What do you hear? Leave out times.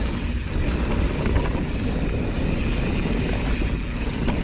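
Continuous riding noise of a Specialized Stumpjumper mountain bike on a dirt trail: tyres rolling and the bike's parts rattling and clicking over the ground. A few brief squeaks come and go.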